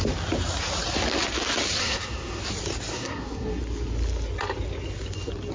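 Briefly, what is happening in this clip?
Wind rumbling on a phone microphone.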